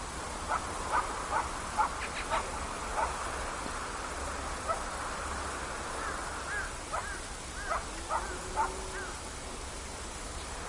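A loose run of short animal calls, a dozen or so over several seconds with one more near the end, over a steady low hum.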